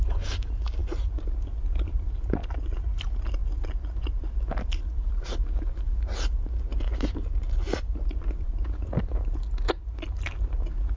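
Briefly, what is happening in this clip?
Close-miked eating of balls with a crispy shredded coating: many sharp crackly crunches and chewing sounds in quick, irregular succession, over a steady low hum.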